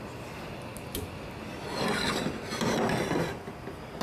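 Stainless-steel pot scraped and slid across the grates of a gas stove, with a few metallic clinks, starting about two seconds in.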